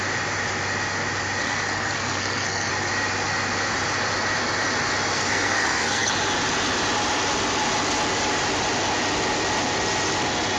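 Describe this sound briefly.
Wirtgen 2100 DCR cold milling machine running at close range while milling: a loud, steady machine noise with a constant low hum and a high whine.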